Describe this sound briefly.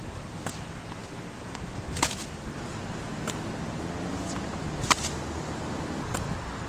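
Tennis balls struck by a racket that has a bag over its strings.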